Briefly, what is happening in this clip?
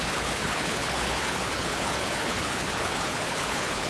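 Rain storm: steady falling rain, an even hiss without a break.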